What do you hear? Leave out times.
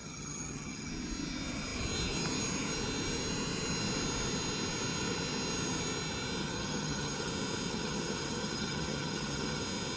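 Diesel hydronic heater running, its combustion-air blower and burner making a steady jet-like rush with a whine.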